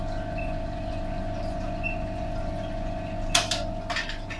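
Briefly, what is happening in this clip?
Small plastic clicks of buttons being pressed on the CD player of a Samsung SCM-7550 mini hi-fi, over a faint steady electrical hum.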